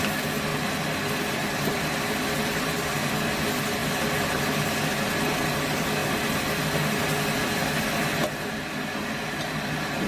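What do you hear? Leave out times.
A kitchen fan runs with a steady whirring hum over the sizzle of food cooking in a frying pan on an induction hob.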